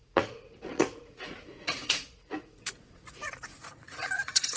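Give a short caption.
Pieces of thin 24-gauge steel sheet clinking and clattering against a steel-slat cutting table as they are handled and a fresh sheet is laid down.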